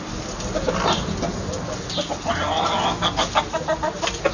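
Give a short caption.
A backyard flock of chickens clucking.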